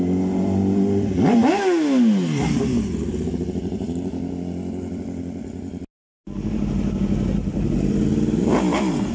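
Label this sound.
motorcycle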